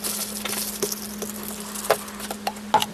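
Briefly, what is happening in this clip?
Aluminium foil crinkling as pieces of resin-soaked cork are wrapped, mixed with clinks of a glass beaker and scattered knocks of handling on a workbench. A steady low hum runs underneath.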